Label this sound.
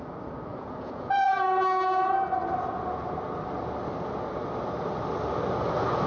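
freight train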